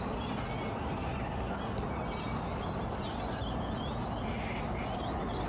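Birds calling, short chirping calls over a steady low background rumble.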